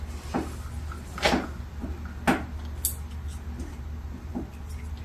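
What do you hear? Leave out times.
A handful of light, scattered plastic clicks and taps as the small parts of a wire-splicing connector are handled, over a faint steady low hum.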